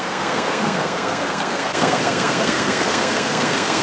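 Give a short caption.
River rapids rushing over rocks.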